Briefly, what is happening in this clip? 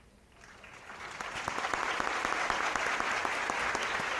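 Audience and panelists applauding.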